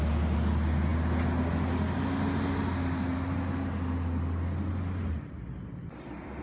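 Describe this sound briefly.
CNG garbage truck's engine running and pulling away, its pitch rising through the gears with several shift breaks, loudness swelling and fading as the truck passes.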